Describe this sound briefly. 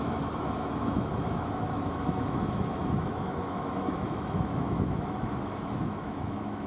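Train pulling away.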